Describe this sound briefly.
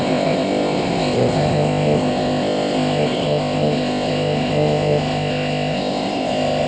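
Two-stroke backpack leaf blower running steadily at full throttle.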